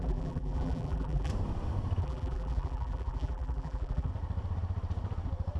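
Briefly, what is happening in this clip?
Single-cylinder dual-sport motorcycle running under way on a dirt road, engine drone mixed with heavy wind and road rumble.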